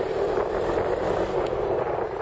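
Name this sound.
motorcycle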